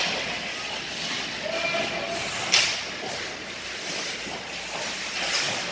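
Ice hockey play in a rink: skates scraping the ice over a steady wash of arena noise, with several sharp knocks of sticks and puck, the loudest about two and a half seconds in.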